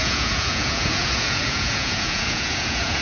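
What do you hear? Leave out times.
LMS Jubilee class 4-6-0 steam locomotive pulling away, wrapped in a steady hiss of escaping steam, the sign of its cylinder drain cocks blowing as it starts off.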